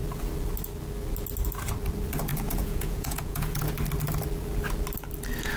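Typing on a computer keyboard: irregular runs of keystroke clicks with short pauses between them.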